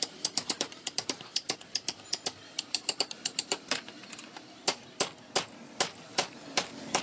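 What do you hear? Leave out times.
A wooden mallet strikes the handle of a carving gouge, driving it into a wooden panel as a carving is roughed out.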